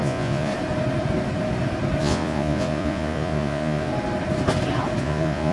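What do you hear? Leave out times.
Spatula scraping and tapping against a wok as stir-fried bamboo shoots and beef are pushed onto a plate, with scattered sharp clicks. Underneath runs a steady low roar with a constant hum.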